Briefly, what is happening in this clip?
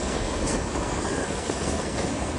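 BNSF freight train's cars (boxcars, gondolas, tank and hopper cars) rolling past on the near track: a steady rumble with the clatter of wheels over the rail.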